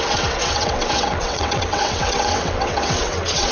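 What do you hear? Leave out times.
A flat wooden spatula stirring and scraping whole spices in a nonstick pan as they dry-roast: coriander, cumin and fennel seeds with dried red chillies and bay leaves. The seeds rattle and click irregularly against the pan.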